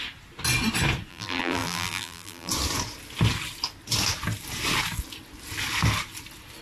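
Hands squeezing and mixing raw minced chicken with chopped onion, spices and oil in a stainless steel bowl: wet squishing in irregular bursts about once a second.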